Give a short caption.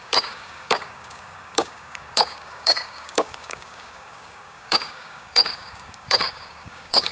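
Iron splitting wedge hammered into a maple log: sharp strikes with a brief ring.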